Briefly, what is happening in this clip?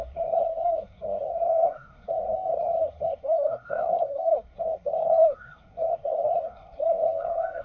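Spotted doves cooing, phrase after phrase in a steady run with barely a break.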